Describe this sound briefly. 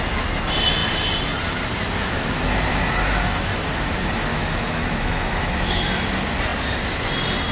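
Steady city background noise, a constant hiss with a low rumble like distant road traffic, with a few faint high chirps over it.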